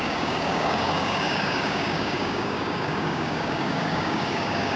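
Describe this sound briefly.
Steady road-vehicle noise, an even rumble and hiss that swells slowly a couple of times.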